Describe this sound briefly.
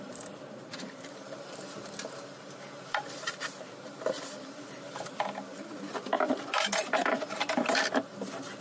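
Handwork on wooden parts: intermittent rubbing and scraping with scattered knocks.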